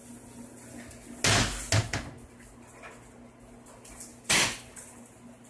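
Sharp knocks over a faint steady hum: a loud one about a second in, quickly followed by two smaller ones, and another loud one about four seconds in.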